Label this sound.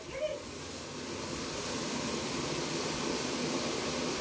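firework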